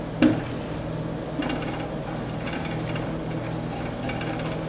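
Spatula stirring and scraping flour and oil around a nonstick skillet, strokes about once a second, over a light sizzle as the roux of flour and pork drippings cooks.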